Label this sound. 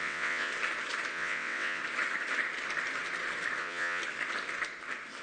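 applause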